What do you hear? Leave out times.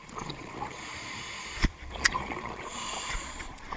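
Scuba regulator breathing heard underwater through a camera housing.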